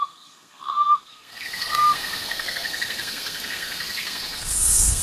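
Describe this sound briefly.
Birds calling.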